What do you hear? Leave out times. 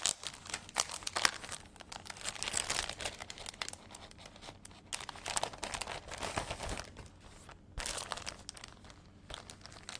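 Clear plastic sleeve inserts and paper sheets crinkling and rustling as they are handled and fitted into a traveler's notebook.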